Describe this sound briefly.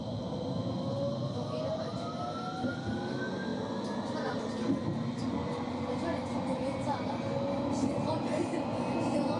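Electric tram under way.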